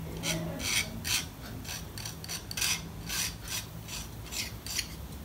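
Metal palette knife scraping and spreading thick acrylic paint across canvas cardboard: a run of short, uneven raspy strokes, two or three a second.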